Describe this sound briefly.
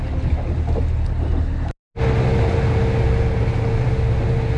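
Small boat's engine running steadily with wind and water noise.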